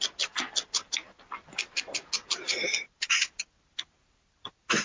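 Felting needle stabbing repeatedly into a wool ball: a quick, even run of soft ticks, about six a second, that breaks off after about three seconds into a few scattered stabs. The ball is being stabbed all around to firm it back into a round shape.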